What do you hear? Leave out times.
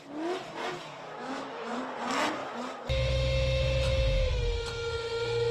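Drift-spec Ford Mustang V8 revved hard up and down again and again while the rear tyres screech and spin in a drift.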